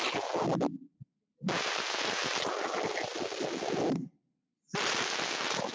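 A chorus of schoolchildren reciting a poem in unison in Hungarian, loud and harshly distorted, in phrases broken by two short silent gaps.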